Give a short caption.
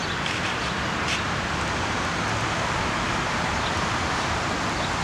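Steady road traffic noise: a continuous rush of cars on a road, with a low rumble underneath.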